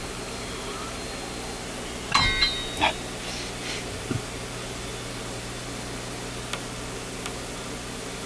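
A sharp metallic clang with brief ringing about two and a half seconds in, followed by a couple of lighter knocks and a few faint ticks, over a steady low hum and hiss from the bench equipment.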